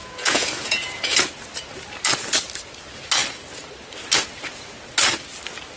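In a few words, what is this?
knocking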